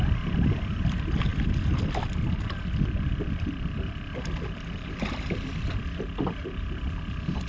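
Wind blowing across the microphone on an open boat, with small waves lapping against the hull and scattered light ticks.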